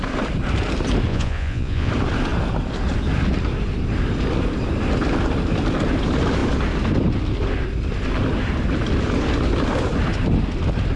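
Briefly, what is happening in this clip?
Wind rushing over the microphone on a fast mountain-bike descent, with the rumble of tyres on a dirt trail and frequent knocks and rattles from bumps.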